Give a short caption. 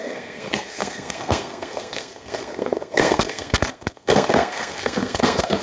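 Razor blade cutting open a cardboard shipping box: an irregular run of scrapes, clicks and tearing as the blade drags through the cardboard and the box is handled.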